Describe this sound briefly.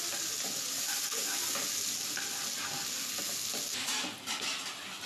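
Chopped onion sizzling in hot oil in a nonstick frying pan as a spatula stirs it, with a few knocks and scrapes of the spatula against the pan.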